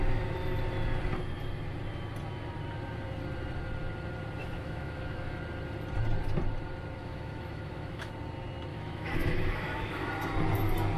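Engine of a tracked John Deere compact tractor running steadily as it moves over snow. Its tracks and running gear give a few sharp knocks, and the sound swells twice for a second or so.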